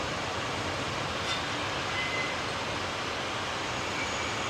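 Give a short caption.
Mainline diesel locomotive's engine running steadily as the locomotive moves slowly over pointwork.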